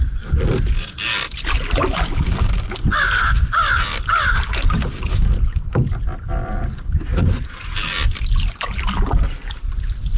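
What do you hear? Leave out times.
Canoe paddle strokes in calm water, with drips and small splashes off the paddle.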